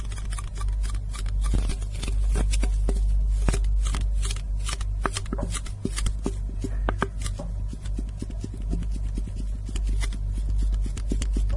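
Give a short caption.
Fingertips and nails tapping and scratching on two thin aluminium drink cans held up to the microphone: a rapid, unbroken patter of light clicks and crinkly scrapes.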